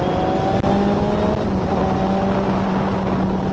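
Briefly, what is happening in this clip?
Historic formula racing car heard from the cockpit: its engine runs hard at high revs.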